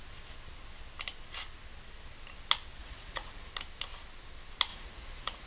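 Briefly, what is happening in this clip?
Computer mouse clicking: about a dozen sharp, irregularly spaced clicks, some in quick pairs, over a low steady hum.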